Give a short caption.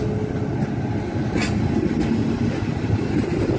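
Electric locomotive hauling a passenger train passes close by.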